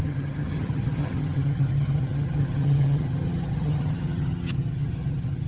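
A steady low motor rumble, like a vehicle engine, building up about two seconds in and easing off near the end, with one short sharp click about three-quarters through.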